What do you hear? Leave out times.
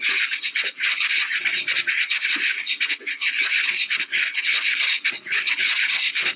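Footsteps crunching on a loose gravel surface while walking, a continuous irregular crackle of small stones shifting underfoot.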